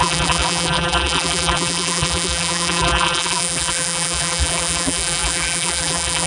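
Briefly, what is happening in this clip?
Portable sawmill running under a single-cylinder stationary engine: a steady engine rumble and a high saw hiss.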